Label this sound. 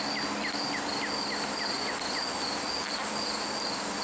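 insects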